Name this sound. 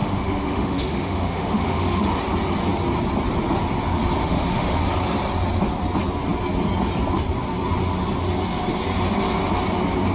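train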